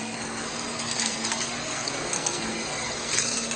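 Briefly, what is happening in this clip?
Upright vacuum cleaner running steadily on carpet, its motor humming as it is pushed back and forth, with occasional small clicks.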